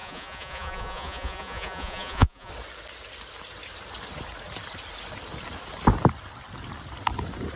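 Water trickling and running at a partly frozen waterfall, still flowing behind the icicles. A sharp click comes a little over two seconds in, and two knocks about six seconds in.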